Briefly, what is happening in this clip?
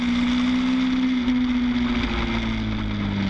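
Suzuki TL1000's V-twin engine on a track lap.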